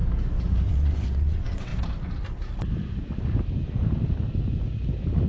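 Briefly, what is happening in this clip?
Toyota Tundra pickup truck running as it slowly reverses a boat trailer across grass, heard under a loud low rumble of wind on the microphone.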